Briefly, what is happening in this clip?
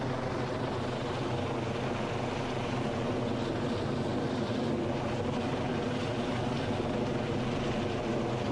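U.S. Coast Guard MH-65 Dolphin helicopter hovering overhead during a rescue-basket hoist, its rotor and turbines running loud and steady.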